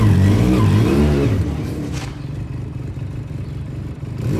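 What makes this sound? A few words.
motorcycle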